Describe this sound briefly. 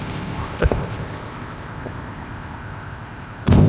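Aerial fireworks shells bursting overhead.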